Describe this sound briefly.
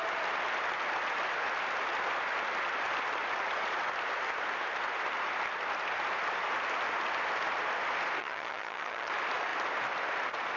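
Audience applauding steadily: a long, even round of clapping.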